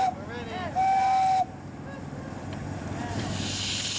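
Steam whistle blowing two short blasts on one steady note, the second about a second in. From about three seconds in comes a steady hiss of steam being let off.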